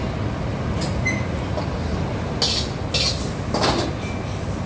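A metal ladle clinking and scraping against a stainless stockpot and its wire-mesh strainer, three or four sharp clatters in the second half, over a steady low rumble of commercial kitchen equipment.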